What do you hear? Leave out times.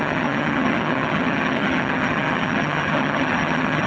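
Boeing Jetfoil 929-115 hydrofoil ferry's gas turbines and water jets running steadily: a loud, even jet-like rush with a steady hum and a thin high whine, like an aircraft engine.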